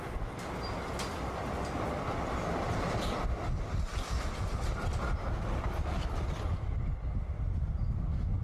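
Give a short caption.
Tram running along the track, heard from on board: a steady low rumble of wheels on rail with scattered clicks, getting louder as it goes.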